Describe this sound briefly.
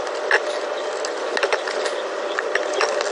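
Plastic gear-oil bottle being squeezed to pump fresh gear oil through a tube into a van's rear differential.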